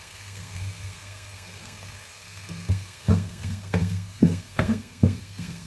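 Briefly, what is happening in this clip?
Chicken, egg, peas and carrots frying in a pan, a steady sizzling hiss.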